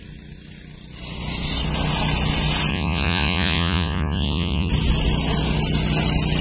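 Fire hose jet spraying water onto smouldering rubble, a steady hiss, over an engine running steadily. The sound swells up about a second in and then holds.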